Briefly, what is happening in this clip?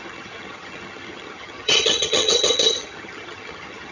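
A utensil knocked against the rim of a stainless-steel stand-mixer bowl to shake off buttercream.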